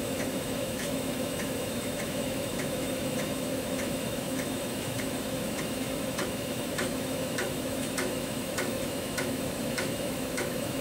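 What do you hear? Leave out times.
3.5-inch floppy drive formatting a 720K diskette: the head steps track by track in regular clicks over a steady hum.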